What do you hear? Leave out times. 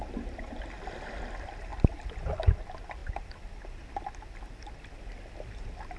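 Muffled underwater water noise inside a GoPro's waterproof housing.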